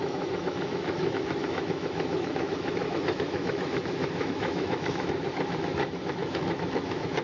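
Metal meat grinder grinding Oreo cookies into crumbs: a steady mechanical grinding with many small crackles of the cookies breaking up.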